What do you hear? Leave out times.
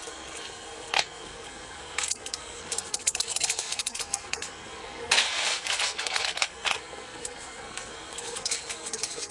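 Electric draught fan whirring steadily as it draws the charcoal fire in a miniature steam locomotive's firebox.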